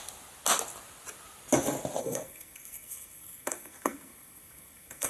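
Plastic parts of a Kitfort KT-509 stick vacuum being handled as its handle is pushed into the slot on the body: a few sharp plastic clicks and knocks, with a short scrape about one and a half seconds in.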